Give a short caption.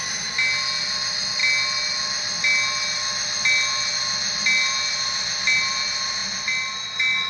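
Sound decoder of an HO-scale BNSF SD40 model diesel locomotive, playing through its small onboard speaker.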